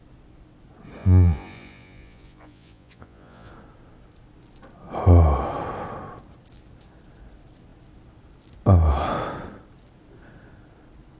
Sound effects > Other
Deep voice man masturbates
Deep voice man touches himself until he orgasms.